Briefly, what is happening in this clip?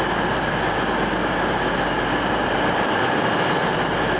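Suburban passenger train running past along the platform.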